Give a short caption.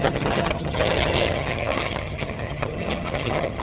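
Mountain bike riding fast down a dirt trail: knobby tyres rumbling over the ground and the bike rattling over bumps, with wind buffeting the microphone.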